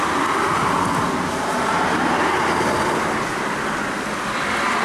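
Road traffic: cars passing by, their noise swelling and fading about three times.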